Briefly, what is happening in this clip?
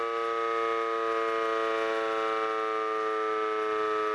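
Federal Signal C5 electromechanical siren sounding a loud, steady wail whose pitch sinks slowly and evenly throughout.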